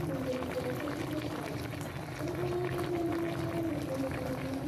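Paksiw na tilapia simmering in a wok, with faint bubbling and crackling from the broth, under a slow, wavering sustained tone that bends gently in pitch.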